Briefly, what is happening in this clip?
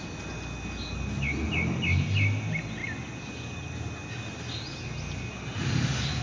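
Outdoor ambience.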